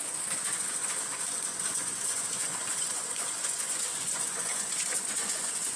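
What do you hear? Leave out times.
Heavy hailstorm: hailstones, some up to golf-ball size, clattering densely and without pause on hard surfaces over the hiss of pouring rain, with a few louder single hits.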